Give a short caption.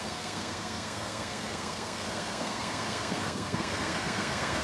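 6Dg diesel shunting locomotive with an empty tank wagon and two empty open coal wagons passing: its diesel engine grows steadily louder as it approaches.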